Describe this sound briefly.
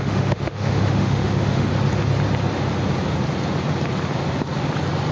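Heavy rain falling steadily.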